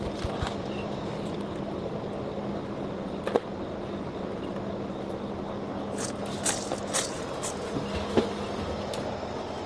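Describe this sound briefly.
Food bowls being set down on a concrete floor, giving a few scattered clinks and knocks over a steady mechanical hum.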